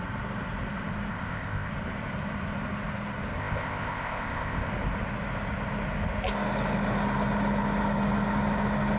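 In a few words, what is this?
tractor engine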